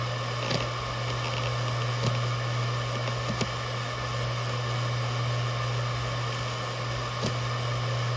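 Maxtor DiamondMax 17 7200 rpm hard drive running with a steady low buzz, which is normal for this model, and four faint clicks of the heads seeking.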